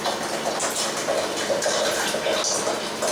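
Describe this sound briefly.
Irregular light clicks, taps and scrapes of a kitchen utensil against a strainer and metal pot, with a little liquid trickling, while blended masa is strained into the pot for atole.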